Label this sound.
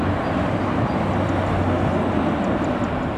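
jet engine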